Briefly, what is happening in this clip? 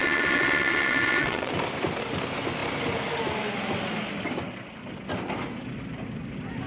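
A vehicle engine runs steadily.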